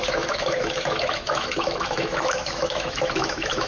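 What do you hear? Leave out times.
Steady running, splashing water from a small LED-lit submersible fountain pump circulating water in a basin.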